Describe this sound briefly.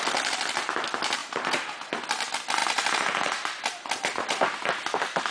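Paintball markers firing in fast, overlapping strings of shots from several players at once.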